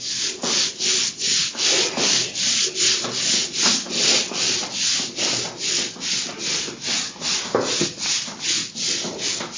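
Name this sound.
hair rubbing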